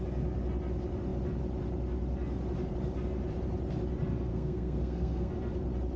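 Charter fishing boat's engine running steadily under way: a constant drone with a steady hum and a deep rumble beneath it.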